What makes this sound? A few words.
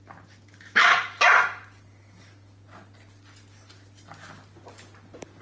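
dog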